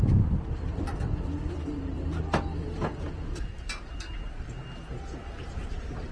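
A steady low engine hum, with a few sharp clicks and taps over it.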